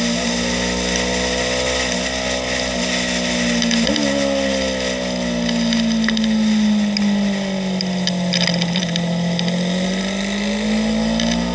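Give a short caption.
2015 Yamaha YZF-R3's parallel-twin engine running under load on a race track, with wind rush over the bike.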